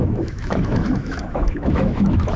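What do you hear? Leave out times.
Wind buffeting the microphone and water slapping against a small boat's hull, with scattered short knocks.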